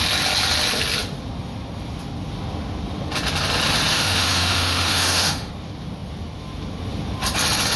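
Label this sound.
power drill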